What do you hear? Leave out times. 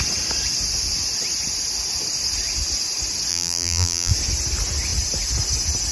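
Steady high-pitched drone of an insect chorus, with irregular low thumps underneath.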